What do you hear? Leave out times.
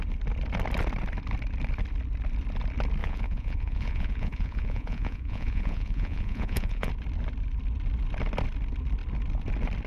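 Mountain bike rolling fast over a loose, rocky dirt trail: a constant low rumble and buffeting of wind on the microphone, with frequent rattles and clicks from tyres on gravel and the bike shaking over rocks.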